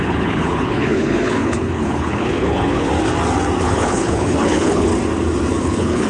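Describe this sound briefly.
A pack of BriSCA F1 stock cars racing, their V8 engines running loud and continuous, the overlapping engine notes wavering up and down as the cars go round.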